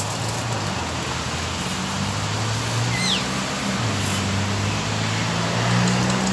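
A steady low engine-like hum whose pitch shifts in small steps and grows a little louder toward the end, with a brief faint high falling chirp about three seconds in.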